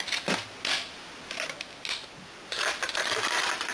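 Stiff plastic packaging tray clicking and crackling as a case is pried out of it. There are a few separate clicks, then a rapid flurry of clicks and crackles near the end.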